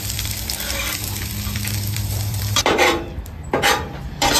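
Food sizzling on a Weber flat-top griddle. From about two and a half seconds in, a metal spatula scrapes or clatters against it four times in quick short strokes, louder than the sizzle.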